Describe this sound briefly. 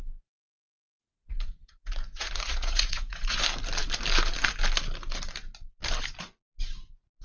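Plastic-wrapped trading card packs being handled and torn open.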